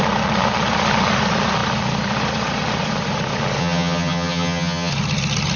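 Radial piston engine of a vintage propeller trainer aircraft running steadily, with an even low drone.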